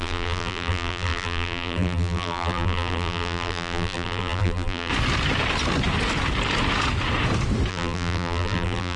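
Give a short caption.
Mountain bike descent heard through a bike- or rider-mounted camera: wind buffeting the microphone as a steady deep rumble, with the rattle and repeated knocks of the bike over rough trail.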